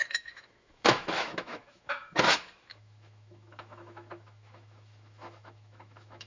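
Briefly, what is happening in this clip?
Old engine parts of rusty iron and steel knocking, scraping and clinking as they are handled and set down on a metal workbench.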